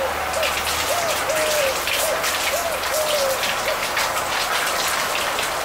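A bird repeating a short hooting call, about two notes a second, stopping about three and a half seconds in, with faint scattered ticking and crackling.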